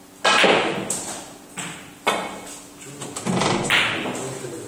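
Snooker balls being played: a sharp knock about half a second in, the loudest, followed by several more knocks of balls against balls and cushions, each dying away quickly.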